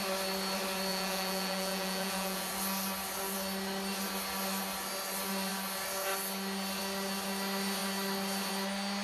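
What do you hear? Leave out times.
Electric sander running steadily on wooden furniture, a constant motor hum with a whirring overtone.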